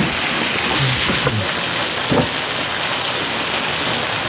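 Dak-galbi (spicy stir-fried chicken) sizzling steadily in a hot pan, with a few light clicks.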